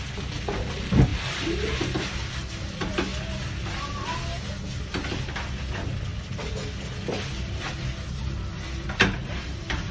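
Spaghetti sizzling in a hot frying pan on a gas stove as it is stirred and tossed with wooden chopsticks, which clack against the pan again and again. One sharper knock comes about eight and a half seconds in.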